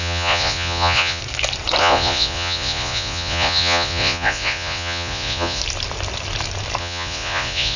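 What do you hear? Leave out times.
Whole catfish frying in hot oil in a steel wok: a steady sizzle with frequent crackling pops.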